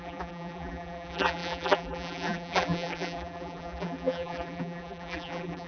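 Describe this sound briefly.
Irregular rustling, scraping and light knocks of a textured rubber mat being trimmed with shears and pressed into place inside a car trunk.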